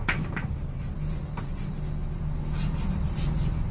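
Chalk writing on a chalkboard: short scratching strokes near the start and again about three seconds in, over a faint low hum.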